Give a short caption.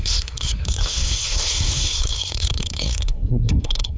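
Fishing reel being wound in while playing a carp: mechanical whirring and clicking of the reel with repeated low knocks of handling.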